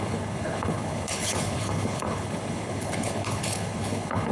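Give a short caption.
Metal kitchen tongs clicking and tapping against a ceramic baking dish as breaded chicken escalopes are pressed and turned in the breadcrumbs.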